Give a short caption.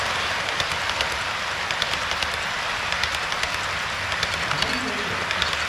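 HO-scale model trains running past at track level: a steady rolling rumble of metal wheels on the rails.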